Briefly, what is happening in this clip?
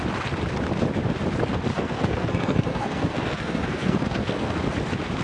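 Wind buffeting the microphone of a small camera on a Weta trimaran sailing fast downwind, with water rushing and splashing past the hull.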